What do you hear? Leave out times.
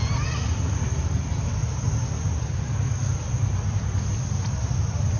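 Outdoor ambience: a steady high insect drone over a low rumble.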